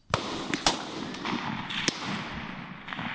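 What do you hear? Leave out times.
Hunting rifle shots at running wild boar.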